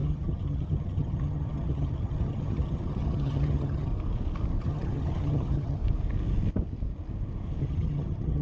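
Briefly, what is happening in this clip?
Wind buffeting the microphone of a camera on a mountain bike riding a dirt road, a steady low rumble mixed with tyre noise on the gravel.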